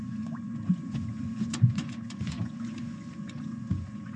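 Boat's outboard motor running steadily at trolling speed, a constant hum, with a cluster of sharp clicks about one and a half seconds in.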